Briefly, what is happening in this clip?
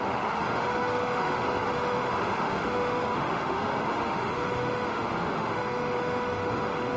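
A train running on the rails, with wheels clicking over the rail joints.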